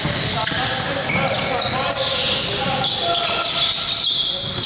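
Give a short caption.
A basketball bouncing on the wooden court of a large gym, mixed with players' shouted calls that echo in the hall.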